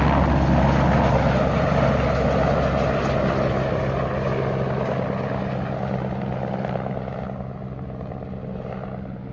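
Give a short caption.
A Schweizer 269C light piston helicopter hovering.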